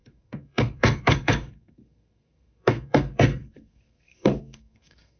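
Wooden mallet tapping a carving chisel into a Christmas-tree trunk to raise small curled chips. The taps come in two quick runs of four, then one more strike near the end.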